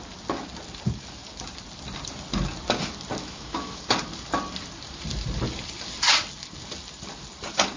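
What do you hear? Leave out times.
Chopped garlic sizzling in oil in a stainless steel pot while it sautés toward light brown, stirred with a wooden spatula that scrapes across the pot several times.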